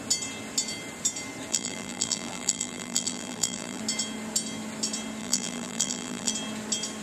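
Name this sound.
warning bell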